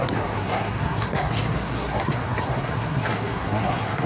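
Many people's footsteps clicking irregularly on a paved walkway, over a crowd's murmur of voices and a steady low rumble.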